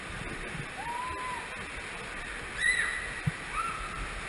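Water rushing and sloshing as an inflatable raft slides through an enclosed tube water slide, with three short high-pitched cries about a second apart.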